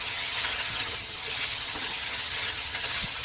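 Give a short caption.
Shredded cabbage, carrots and chayote sizzling in a hot wok while a spatula stirs and tosses them, with scrapes and light knocks of the spatula against the pan.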